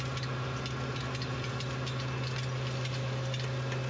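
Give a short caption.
A machine's engine running steadily at one constant speed, a deep drone with no change in pitch.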